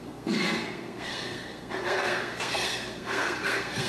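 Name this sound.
breathing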